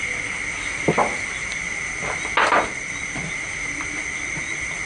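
Steady high-pitched drone of night insects, broken by two sudden clattering knocks, one about a second in and a louder double one about two and a half seconds in.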